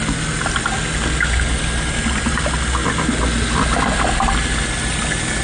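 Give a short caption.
Cordless drill driving a small squirrel mixer paddle through two-part urethane cement resin in a plastic bucket: a steady liquid swishing with a faint motor whine and scattered light clicks.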